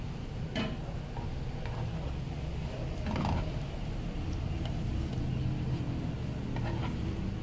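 Spatula knocking and scraping against a non-stick frying pan three times as fried French toast slices are lifted out, the loudest about halfway through. Underneath are a faint frying sizzle and a steady low hum.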